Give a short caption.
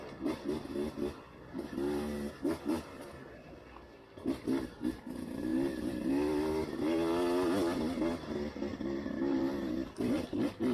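Two-stroke Beta 300RR enduro motorcycle being ridden, its engine revving up and down with the throttle.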